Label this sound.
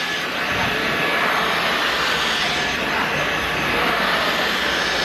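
hair dryer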